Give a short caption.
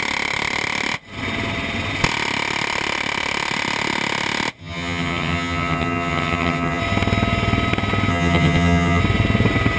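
Cabin noise of a UH-1Y Venom helicopter in flight: the steady drone of its twin turboshafts and rotor with several held whining tones, broken by two brief dropouts.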